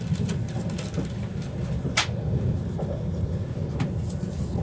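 Ride noise inside a passenger coach of an ICE 4 high-speed train running along the track: a steady low rumble, with a few sharp clicks, the loudest about two seconds in.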